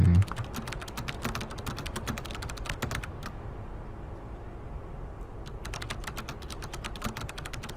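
Typing on a computer keyboard: a run of quick keystrokes, a pause of about two seconds, then typing again. A short low murmur of a voice is heard right at the start.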